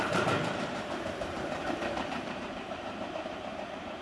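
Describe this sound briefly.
Tobu electric commuter train pulling out of the station and accelerating.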